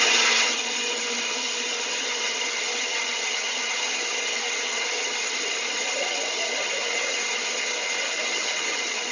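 Lathe running steadily with a high whine while a hand-ground form tool cuts the radius on a tiny metal ball; the sound drops a little about half a second in.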